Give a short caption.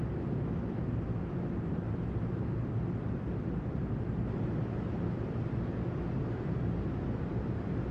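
Steady low droning hum in an underground train station, with low tones held throughout as a commuter train pulls away in the distance.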